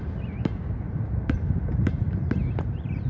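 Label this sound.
basketball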